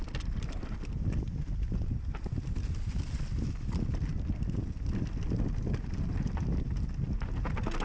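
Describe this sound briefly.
Mountain bike descending a dirt trail: steady wind buffeting on the microphone and tyre rumble, broken by frequent knocks and rattles as the bike goes over bumps.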